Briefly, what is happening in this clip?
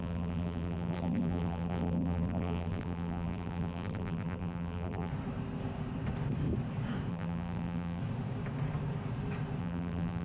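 Steady low rumble heard from inside a Siemens Inspiro electric metro train on the MRT Sungai Buloh-Kajang Line, wheels running on the rails.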